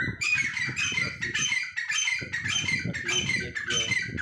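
Caged partridges (teetar) calling: a fast, rhythmic run of loud, high-pitched notes repeated several times a second, pausing briefly near the middle, over low thuds and rustling.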